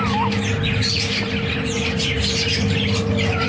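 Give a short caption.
Small birds chirping and squawking, many short high calls in rapid succession, with a steady hum underneath.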